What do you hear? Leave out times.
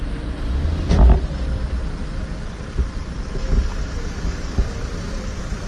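Wind buffeting the microphone as a steady low rumble, with two louder thumps.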